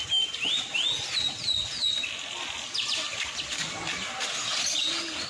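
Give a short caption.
A songbird calling.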